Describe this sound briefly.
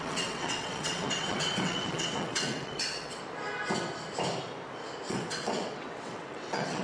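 Small metal hand tools clicking, tapping and clinking against the front brake master cylinder as its retaining circlip is worked into place, in an irregular run of sharp clicks with short metallic rings.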